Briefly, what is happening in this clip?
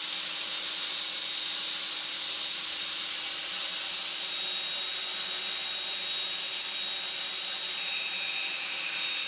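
Electric ducted fan of a model rocket running at speed on a test rig: a steady loud whine with a strong hiss.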